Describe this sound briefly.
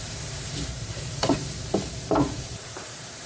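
Mushrooms and onions sizzling in a frying pan, with a handful of sharp knocks of utensils against the pan.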